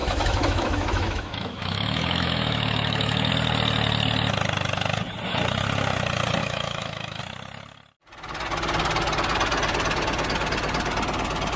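Tractor engine running steadily. It cuts out abruptly for a moment about seven and a half seconds in, then runs on again.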